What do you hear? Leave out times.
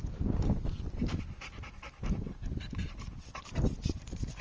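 A dog panting in repeated uneven breaths.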